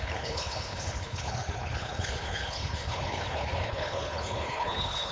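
Basketball game in a gym: a ball bouncing repeatedly on the floor over a steady hubbub of the hall, with a brief high squeak near the end.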